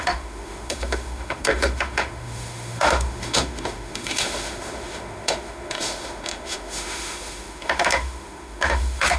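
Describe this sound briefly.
Typing on the original Macintosh keyboard, mixed with clicks of the Apple mouse button: irregular sharp clicks, some in short quick clusters.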